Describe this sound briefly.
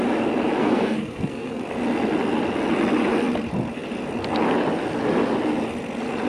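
Mountain bike being ridden fast on a gravel and dirt trail: tyres rolling over the surface and wind rushing over the camera's microphone make a steady noise, broken by occasional short knocks from bumps.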